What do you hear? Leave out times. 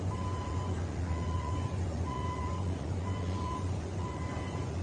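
Hyundai electric reach truck sounding its warning beeper.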